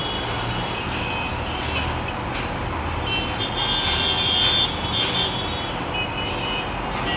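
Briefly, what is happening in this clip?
Heavy city road traffic: a steady rumble of buses, cars and motorbikes, with several short horn toots coming and going over it.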